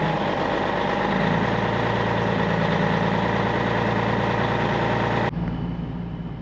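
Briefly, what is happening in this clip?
Truck engine running under loud, dense road and cab noise.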